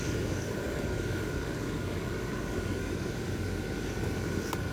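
Electric blower fans of inflatable Christmas yard decorations running, a steady low hum and rumble with a faint steady whine, broken by one sharp click near the end.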